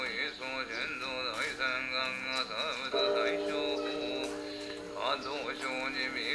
Osaka, Tennōji district, Shitennoji Temple area - chanting + bell
chanting in great unison with the shrine bell. voice recorded from a speaker outside of the building.
31 March 2013, ~12:00